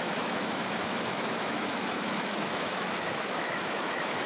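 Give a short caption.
Steady, high-pitched trilling of insects over an even background hiss.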